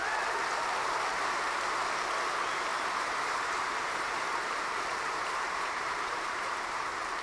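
A large audience applauding: dense, steady clapping that swells up quickly at the start and eases off slightly near the end.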